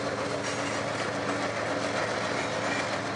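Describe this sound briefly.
A GE ES44AC diesel locomotive runs as the rear distributed-power unit of a departing grain train, rolling past with a steady engine hum and the rumble of its wheels on the rails.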